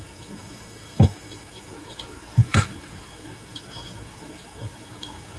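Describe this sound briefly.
Computer mouse clicking.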